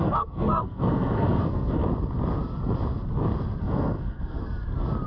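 Wind buffeting the microphone of a rider's helmet camera while a horse gallops through arena sand, its hoofbeats thudding underneath the wind.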